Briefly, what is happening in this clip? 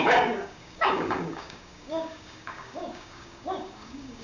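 A puppy barking.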